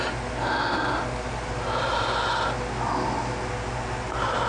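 A man breathing audibly through his nose close to the microphone, about four soft breaths, over a steady low hum.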